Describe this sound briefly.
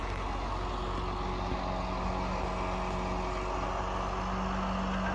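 Diesel engine of heavy earthmoving machinery running steadily.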